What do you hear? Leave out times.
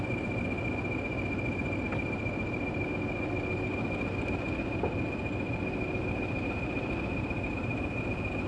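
English Electric diesel locomotive running with a steady high turbocharger whistle.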